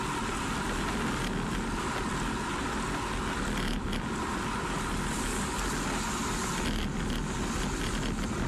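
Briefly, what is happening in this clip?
Steady wind rush on a bike-mounted camera's microphone while riding at about 40–45 km/h, mixed with tyre noise on the road and a few short knocks.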